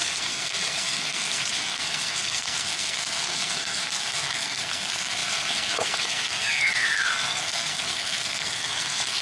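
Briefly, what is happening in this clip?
Beef steak sizzling in hot oil in a nonstick frying pan on a small portable gas stove.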